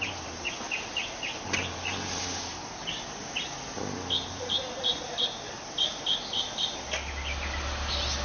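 A small bird chirping in quick runs of short, high chirps, with faint distant voices. A steady low hum comes in about three-quarters of the way through.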